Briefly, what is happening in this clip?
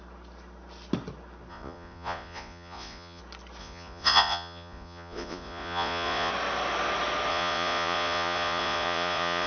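A few utensil clicks and knocks.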